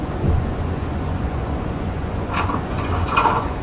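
Crickets chirping: a thin, high chirp repeating about twice a second that stops about three seconds in, followed by a couple of faint short sounds near the end.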